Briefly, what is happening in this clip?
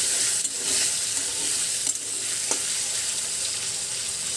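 Paneer cubes sizzling in hot oil in a steel kadai, frying until lightly browned. A metal spatula turns them, scraping and clicking against the pan a few times.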